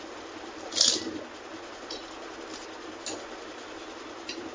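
Fried papad being broken by hand over a steel plate: one short, sharp crackle about half a second in, then a few faint crackles and clicks.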